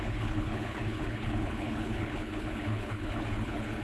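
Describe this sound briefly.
Cremation furnace's burner flame and blower fan running with a steady, loud drone heard through the open furnace door.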